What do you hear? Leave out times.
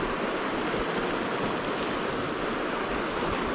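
Shallow rocky river rushing steadily over riffles and small rapids.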